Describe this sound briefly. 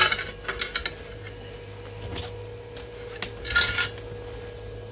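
Stainless steel parts clinking and knocking together as they are handled and fitted.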